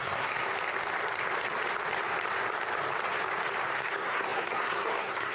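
Audience applauding a speech, a dense steady clapping that starts right after the closing thanks and keeps going.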